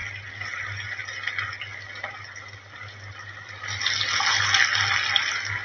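Breadcrumb-coated chicken pieces deep-frying in hot oil in an aluminium kadai: a steady sizzle that grows louder about four seconds in as another drumstick goes into the oil. A low steady hum runs underneath.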